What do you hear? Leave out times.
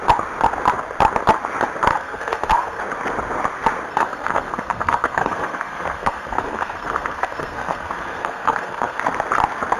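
Hooves of two horses, a Friesian and an Arabian, clip-clopping at a walk on a tarmac lane: a steady stream of overlapping hoofbeats.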